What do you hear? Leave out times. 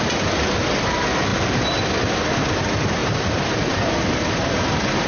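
Steady loud street noise with a low rumble of vehicles.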